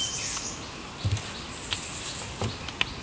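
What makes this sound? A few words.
wildlife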